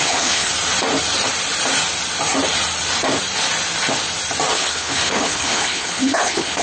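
Ivy gourd, tomato and greens frying in oil in a metal kadai with a steady sizzle, while a metal spatula stirs them, scraping and knocking against the pan several times.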